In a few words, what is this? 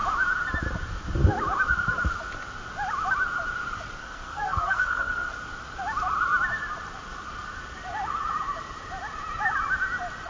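animal calls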